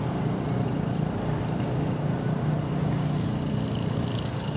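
Steady low engine hum running evenly throughout.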